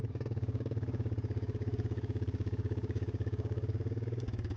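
Honda TRX300 four-wheeler's single-cylinder engine idling with an even chugging beat, then dying near the end, its beats slowing as it stops.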